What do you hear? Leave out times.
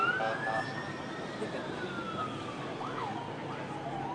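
Emergency-vehicle siren wailing, its pitch slowly rising and falling in long sweeps.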